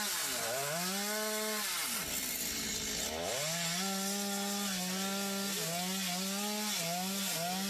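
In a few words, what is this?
chainsaw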